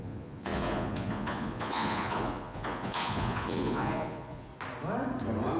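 Table tennis rally: the ball clicks sharply off rubber paddles and the table about once a second, each hit ringing on in the hall. A voice calls out near the end.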